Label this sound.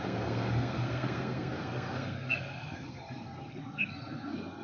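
vehicle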